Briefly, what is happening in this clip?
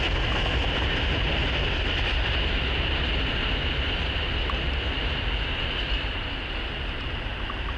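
Freight train of covered hopper wagons rolling past: a steady rumble of wheels on rails with a continuous high-pitched whine on top. It fades gradually as the train moves away.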